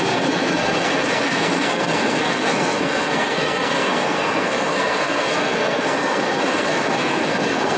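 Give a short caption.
Railroad tank cars of an ethanol train rolling past.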